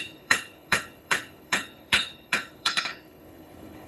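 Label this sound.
hammer on anvil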